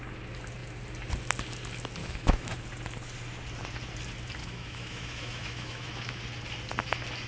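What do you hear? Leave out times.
Pork steak simmering in its sauce in a wok: a steady bubbling patter.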